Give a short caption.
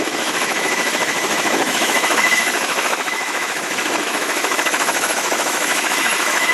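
Kamov Ka-27 Helix helicopter hovering close by.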